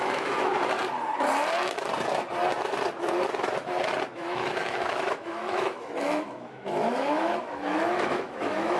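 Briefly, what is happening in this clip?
Pontiac GTO's V8 revving hard during donuts, the revs climbing again and again in short rising pulls with brief drops between, over the squeal of spinning rear tyres.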